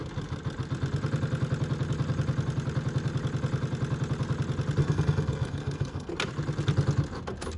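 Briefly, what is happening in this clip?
A JUKI LU-2860-7 industrial double-needle walking-foot lockstitch machine sewing through heavy layered denim in bursts of rapid stitching.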